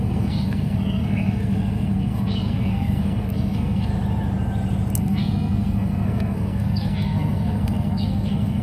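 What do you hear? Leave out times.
Birds chirping, scattered short calls over a steady low hum.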